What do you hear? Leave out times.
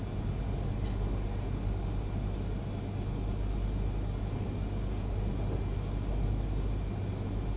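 Cabin running noise of a Yamagata Shinkansen Tsubasa train at speed: a steady low rumble.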